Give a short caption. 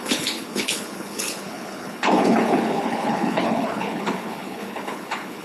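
Automatic bifold sliding-folding door closing. A few light clicks come first.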